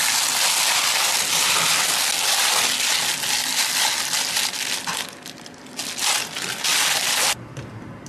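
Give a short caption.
Food frying in hot oil, a steady loud sizzle full of fine crackles.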